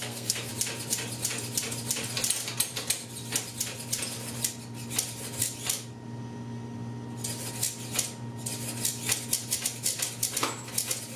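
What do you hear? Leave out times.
Rapid, irregular clicking and clattering from a servo-driven 3D-printed robot arm thrashing out of control. Its sub-micro elbow servo has stripped gears that slip and try to catch back up to their commanded position.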